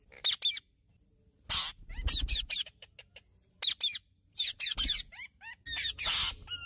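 Rose-ringed (Indian ringneck) parakeets squawking and screeching in short, shrill calls, many of them in quick runs, with one call near the end falling in pitch.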